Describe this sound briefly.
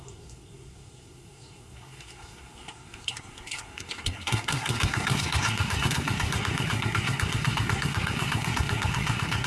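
Single-cylinder diesel engines of hand tractors being hand-cranked and firing up, one after another.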